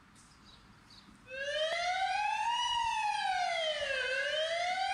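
Fire engine siren switched on about one and a half seconds in, sounding a slow wail that rises and falls in pitch about every three seconds; before it, only quiet street sound.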